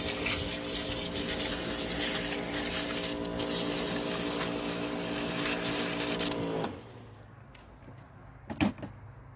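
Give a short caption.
Pressure washer wand spraying into a bucket of soapy water to whip up suds.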